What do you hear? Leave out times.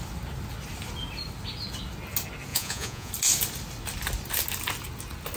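Leaves and twigs rustling with scattered small clicks as fruit is picked by hand from a tree.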